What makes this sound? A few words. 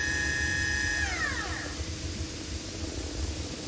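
machine spindle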